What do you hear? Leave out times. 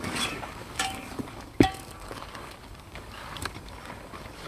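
Camping gear being handled: rustling of a backpack's fabric and straps, with scattered knocks and small metallic clinks.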